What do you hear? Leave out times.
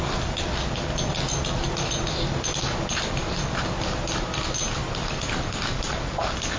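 Small irregular clicks and light rustling of fingers handling a PL259 coax connector and wrapping tape around its tail, over a faint steady background hum.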